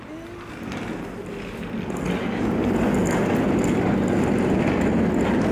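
A passing vehicle approaching, its noise growing steadily louder over a few seconds.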